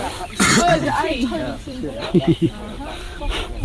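Background voices of people talking, with a sudden loud burst of noise, like a cough, about half a second in and a fainter one near the end.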